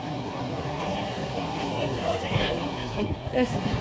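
Steady outdoor street noise with faint, indistinct voices in it.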